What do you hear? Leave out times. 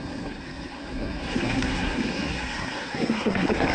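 Electric mountain bike ridden fast along a dirt singletrack: wind rumbling on the handlebar camera's microphone over tyre noise.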